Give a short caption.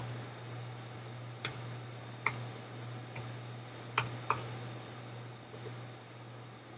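Computer keyboard keys pressed one at a time, about a dozen slow, unevenly spaced clicks, over a steady low hum.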